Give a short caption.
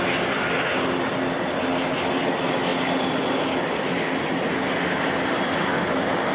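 Boeing 777-200ER's twin jet engines as the airliner comes in to land and rolls out on the runway: a loud, steady engine noise with a faint high whine.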